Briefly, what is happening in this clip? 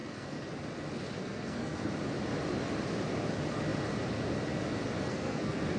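Steady wind noise buffeting the microphone, mixed with the wash of water.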